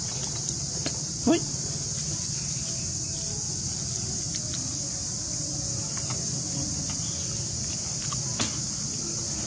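Steady high-pitched insect drone. It is broken by a short rising squeak about a second in and a sharp click near the end.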